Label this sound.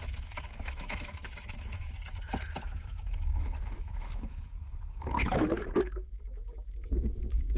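water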